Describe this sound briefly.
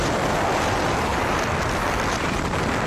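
Steady rush of wind buffeting the microphone, mixed with the running noise of a moving vehicle.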